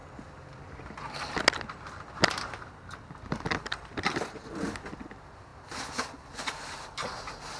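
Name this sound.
plastic bags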